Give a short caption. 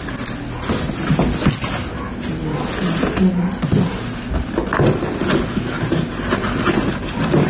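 A cardboard shipping box being handled and opened: irregular knocks, scrapes and rustles of the cardboard flaps and packing.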